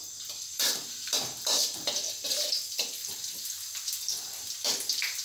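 Metal wok spatula scraping and knocking against a steel wok, with a sharp strike about half a second in and several more after, as chopped ginger and garlic sizzle in hot vegetable oil.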